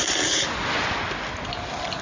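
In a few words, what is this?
slurping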